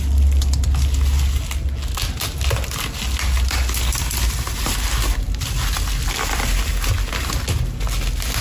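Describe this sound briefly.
Bubble wrap crinkling and rustling as it is handled and unwrapped from a phone box, with many sharp crackles.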